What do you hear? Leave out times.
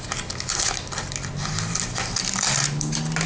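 Paper wrapper of a Rapira double-edge razor blade being unfolded and pulled off by hand.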